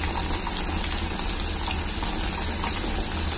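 Ghevar batter frying in very hot ghee inside a ring mould: a steady bubbling sizzle with fine crackles, the batter still cooking and not yet set.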